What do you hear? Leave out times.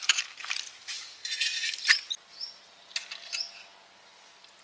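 Metal cooking vessels and utensils clinking and knocking together in a string of sharp clinks with some ringing.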